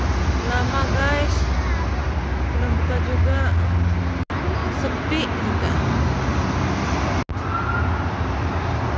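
Steady low rumble of road traffic, with faint voices in the background. The sound cuts out briefly twice, about four and seven seconds in.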